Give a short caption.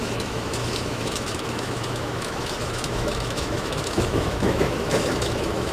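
Ride noise heard from inside an Amtrak passenger coach moving along the track.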